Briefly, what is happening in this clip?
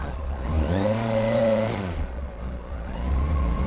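2007 Honda CBR600RR's inline-four engine pulling away at low speed.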